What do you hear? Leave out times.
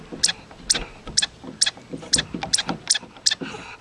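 A chipmunk's alarm call.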